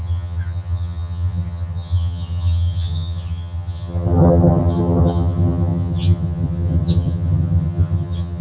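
Thunder breaks in about halfway through with a sudden loud clap, then rolls on as a long low rumble. Small birds chirp faintly before it.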